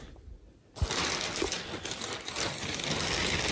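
A clear plastic clothing bag crinkling as it is handled, starting about a second in.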